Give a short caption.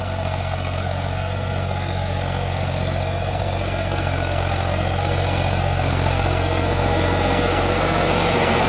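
Fiat 480 tractor's three-cylinder diesel engine running steadily while it works a blade through soil.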